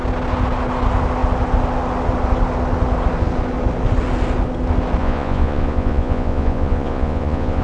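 Microlight trike's engine running steadily in cruise flight, a constant-pitch hum, under heavy rushing wind noise on the microphone in the open cockpit.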